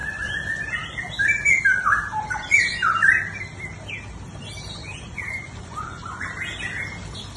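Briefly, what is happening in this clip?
Caged songbird singing in quick runs of chirps and short squawky notes.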